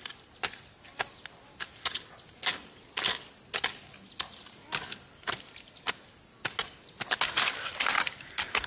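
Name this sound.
chopping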